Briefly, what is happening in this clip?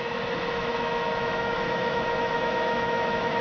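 Radial arm drill press running under power, its spindle motor and gearhead giving a steady hum with a constant whine.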